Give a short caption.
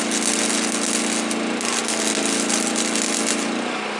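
Wire-feed welder arc welding steel, a steady sputtering crackle with a low hum beneath.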